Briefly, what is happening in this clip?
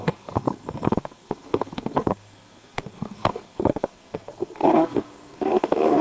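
Vacuum cleaner floor nozzle handled and scraped on carpet: many irregular clicks and knocks.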